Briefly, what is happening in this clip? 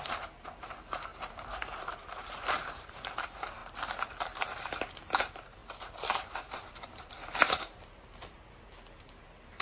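A cardboard box of Norshin Pure painkiller tablets being handled and opened: the flap pulled open and the foil-and-plastic blister sheets slid out and set down, giving irregular crinkling with many light clicks.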